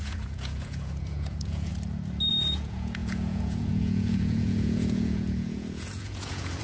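Small vehicle engine running steadily, swelling a little about halfway through, with one short high peep about two and a half seconds in.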